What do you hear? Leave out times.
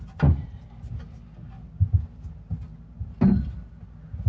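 Wooden knocks, thumps and clatter as a boat's companionway steps are lifted out and the engine access panel behind them is taken off.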